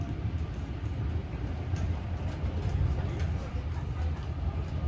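An old railway carriage running at speed behind a steam locomotive, heard from inside: a steady low rumble of wheels on track, with occasional faint clicks and rattles.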